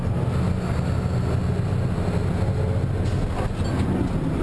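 Diesel truck engine running, heard from inside the cab as a steady low rumble.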